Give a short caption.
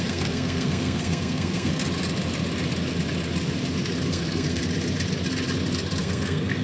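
Kubota DC-105X combine harvester's diesel engine running steadily under load while it harvests rice, growing a little fainter as the machine moves away.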